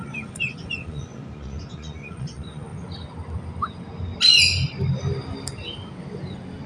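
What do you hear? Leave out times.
Birds chirping and tweeting on and off.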